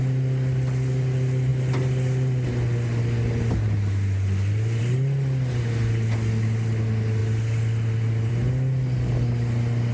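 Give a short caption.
Mercury outboard jet motor running at low throttle, easing the boat up a shallow rapid.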